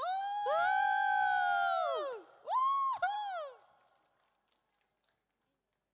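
Two high voices whooping long, overlapping "woo" calls that are held for about two seconds and then fall away, followed by one shorter rising-and-falling whoop about three seconds in: loud cheering.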